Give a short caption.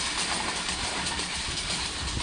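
Moving passenger train heard from inside a coach: a steady rumble of wheels on the track with the clickety-clack of rail joints.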